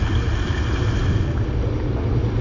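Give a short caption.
Storm wind gusting across a sailboat's deck and buffeting the microphone, a steady heavy rumble.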